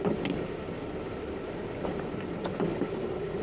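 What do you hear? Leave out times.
Off-road 4x4 engine running steadily at low speed, heard from inside the cabin, as the vehicle crawls along a rutted muddy track.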